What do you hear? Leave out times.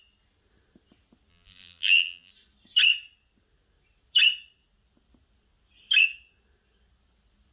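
Budgerigars chirping.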